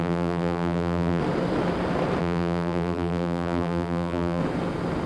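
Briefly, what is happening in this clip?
Blade Chroma quadcopter's motors and propellers droning steadily in flight.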